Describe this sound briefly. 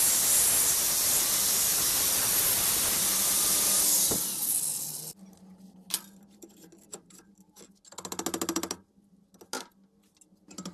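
Angle grinder cutting metal held in a vise.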